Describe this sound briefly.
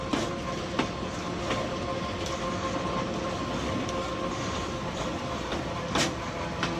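Narrow-gauge steeple-cab electric locomotive running along the track, heard from on board. A steady whine runs under the noise of the wheels, which click over rail joints at irregular intervals.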